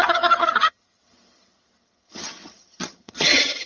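A loud voice that cuts off abruptly about a second in. Then a dog sneezes three times in quick succession, the last sneeze the longest and loudest.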